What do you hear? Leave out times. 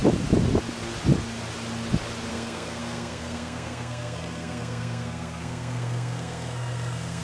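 A steady low motor hum, like an engine running some way off, over a faint outdoor hiss.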